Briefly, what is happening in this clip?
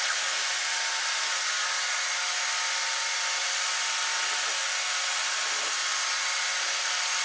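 Aviat Husky tow plane's engine and propeller at full climb power while towing a glider, a steady drone with a few even tones over a loud hiss of rushing air, heard from inside a cockpit.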